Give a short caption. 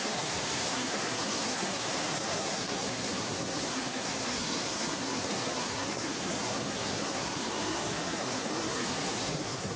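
Hurricane-force wind blowing steadily through the trees and shrubs, buffeting the microphone.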